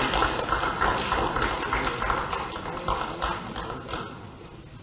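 Footsteps and light shuffling, a loose run of soft knocks that dies away about four seconds in.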